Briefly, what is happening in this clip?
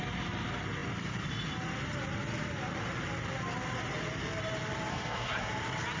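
Street traffic in a jam: car and motorcycle engines running at low speed.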